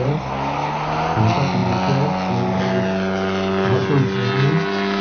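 The 125cc Hornet HE125 two-stroke gas engine of a large RC Carbon Cub model plane, turning a 29-inch propeller and running at a steady pitch in flight.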